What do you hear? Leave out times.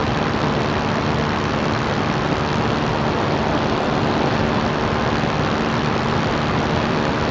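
A CGS Hawk ultralight's engine and propeller run at a steady speed: an even drone with a constant pitch under a steady hiss of rushing air.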